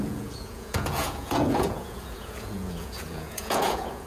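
Wooden knocks and clatter from a beehive being handled as it is opened, about four in all with the loudest near the end, over the buzzing of Buckfast honeybees.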